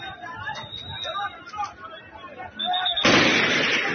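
A single loud gunshot about three seconds in: a sharp crack followed by a long echoing tail, over people's voices.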